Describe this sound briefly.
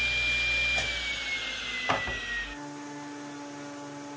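A table saw cutting wood.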